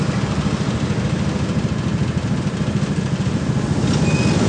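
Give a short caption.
Road traffic heard from a moving motor scooter.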